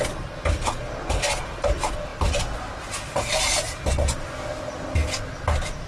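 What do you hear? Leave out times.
Cardboard toilet roll tube dabbed again and again onto paper to print paint rings: quiet, irregular taps with a few short rubbing rustles of paper.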